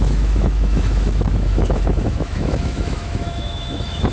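Wind buffeting the phone's microphone as a heavy low rumble, over street traffic noise; it eases slightly about halfway through.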